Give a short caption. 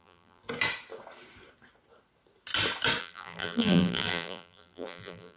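Metal fork and knife clinking and scraping against ceramic plates in a string of short, separate strokes with gaps between them.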